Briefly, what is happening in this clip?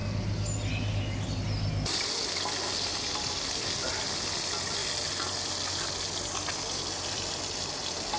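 Fish frying in hot oil in a wok over a wood fire, an even sizzle.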